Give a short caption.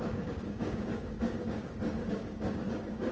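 Snowdon Mountain Railway steam rack locomotive Padarn climbing.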